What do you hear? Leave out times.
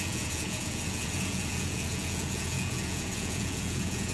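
A 1956 Chevrolet 210's engine idling steadily.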